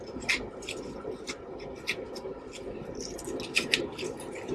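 Cuisinart paring knife cutting around the core of a tomato: faint, scattered little clicks and crackles as the blade works through the skin and flesh, with a few sharper ones near the end.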